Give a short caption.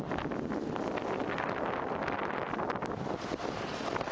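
Wind buffeting the microphone and the rush of sliding over packed snow on a ski slope.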